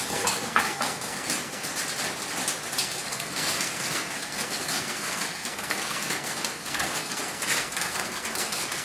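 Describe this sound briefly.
An electric power tool's motor spins up.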